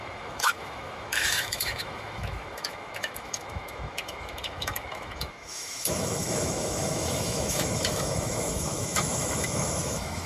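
The pull-tab lid of a soup can cracks open about half a second in, with a short scrape as it is peeled back and a few small clicks of handling. About five and a half seconds in, a backpacking canister gas stove lights with a click, and its burner then runs with a steady hiss.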